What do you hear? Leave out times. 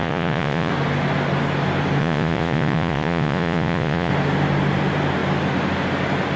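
Steady low mechanical hum under an even hiss of noise, without change in pitch or level.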